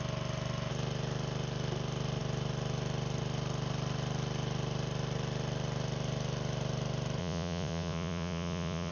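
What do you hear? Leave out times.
Small engine-driven water pump running steadily at a constant speed, drawing water through its suction hose.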